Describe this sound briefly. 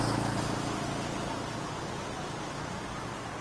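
Waves breaking and washing onto a sandy beach over a steady low motor hum.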